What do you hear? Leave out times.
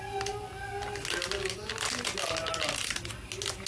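Foil Pokémon booster pack wrapper crinkling as it is handled and opened by hand.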